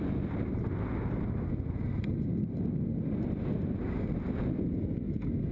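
Wind buffeting the microphone of a handlebar-mounted action camera on a moving motorcycle, a steady low rumble with the bike's engine running underneath.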